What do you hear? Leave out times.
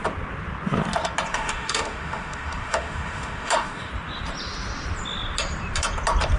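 Small hand ratchet clicking in short runs as the carburetor mounting nuts are tightened.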